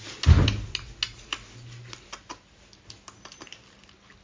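Handling noises: a soft thump about half a second in, then scattered light clicks and taps that thin out and grow fainter.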